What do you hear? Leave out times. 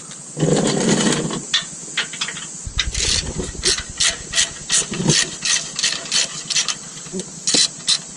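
Hand socket ratchet clicking in quick runs of short strokes as bolts on the truck's sway bar and steering linkage are worked loose.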